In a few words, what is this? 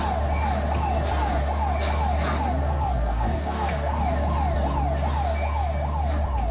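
siren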